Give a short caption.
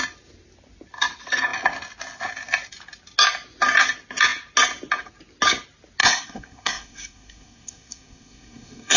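Metal spoon scraping and clinking against a glass baking dish as the last of the food is scooped out. The strokes come in quick runs, with single clinks and pauses between them.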